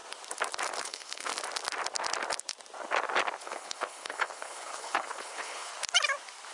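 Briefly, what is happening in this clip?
Thunder during a night thunderstorm.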